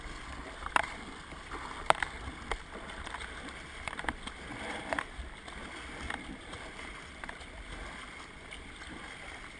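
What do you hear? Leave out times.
Kayak paddle strokes dipping and splashing on river water, with scattered sharp clicks, over the steady rush of the current.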